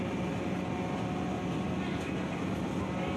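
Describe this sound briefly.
Ferry's engines running with a steady low drone and a few constant higher tones over a rushing noise.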